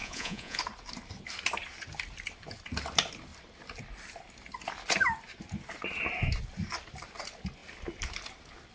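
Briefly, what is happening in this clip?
Three-week-old Rhodesian Ridgeback puppies nursing from their mother: faint scattered clicks and shuffling, with a few short high squeaks from the puppies.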